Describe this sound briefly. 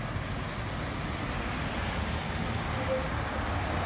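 Steady hiss of heavy rain on a city street, with cars and a bus driving through the wet road, their tyres swishing through standing water.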